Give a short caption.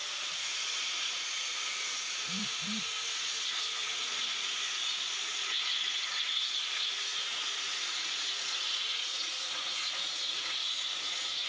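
CNC plasma cutting table at work on a steel plate: a steady hiss with a mechanical whir.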